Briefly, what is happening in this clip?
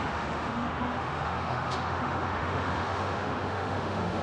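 Steady outdoor street ambience: a low, even hum of traffic, with faint distant voices now and then.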